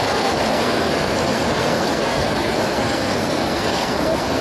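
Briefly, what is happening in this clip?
Shallow rocky stream running over stones, a steady wash of water.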